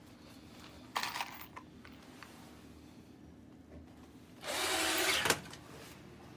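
Cordless drill-driver running in one short burst of under a second, about four and a half seconds in. Earlier, a brief rattle as the plastic box of screws is handled.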